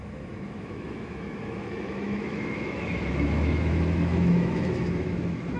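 New York City subway train rumbling on the elevated BMT Jamaica Line tracks. The sound builds steadily to its loudest about two-thirds in, then eases slightly.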